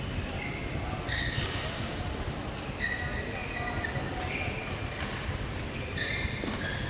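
Badminton hall sounds: shoes squeaking on the court mats and a few sharp racket hits on the shuttlecock, over a steady low hum of a large hall.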